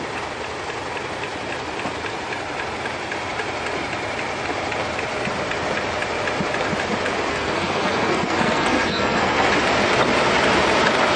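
British Rail Class 31 diesel-electric locomotive running slowly toward and past, its engine and wheels on the rails growing steadily louder as it comes close.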